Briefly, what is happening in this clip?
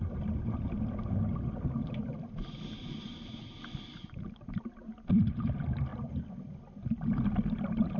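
Scuba diver breathing through a regulator underwater: a short hiss on each inhale.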